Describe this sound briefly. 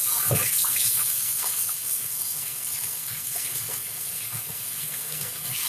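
Kitchen sink tap running as hands are washed under it, with a few small knocks at the sink.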